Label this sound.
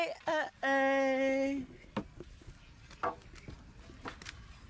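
singing voice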